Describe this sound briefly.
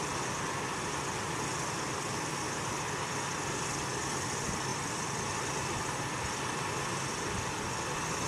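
Abrasive rail saw cutting through a steel rail with a steady high whine.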